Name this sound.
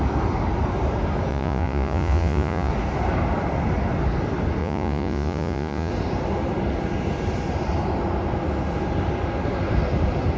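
jet engine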